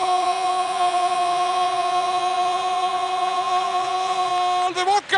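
A football commentator's drawn-out goal call: one long "gooool" shout held on a single steady note for about five seconds, breaking into rapid words near the end.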